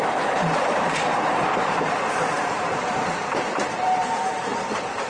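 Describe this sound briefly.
Narrow-gauge passenger coaches rolling past and away, wheels clattering over the rail joints with scattered clicks, fading steadily as the train recedes. A thin wheel squeal comes and goes on the curving track.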